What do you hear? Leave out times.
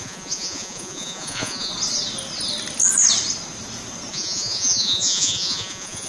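Male papa-capim (seedeater) giving its courtship call.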